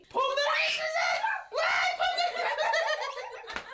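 A high-pitched young voice shrieking and laughing in two long stretches, each about a second and a half.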